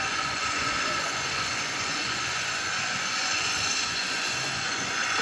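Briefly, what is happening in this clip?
Steady outdoor background noise: an even hiss carrying a few faint, steady high tones, with no single event standing out.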